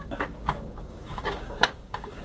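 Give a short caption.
A jack being worked to raise an automatic transmission into place under the truck, giving irregular metallic clicks and clunks over a low steady hum.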